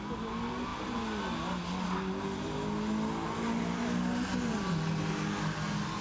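Drag-racing car engines running hard on the strip, the pitch dropping back sharply at gear changes about a second in and again near five seconds.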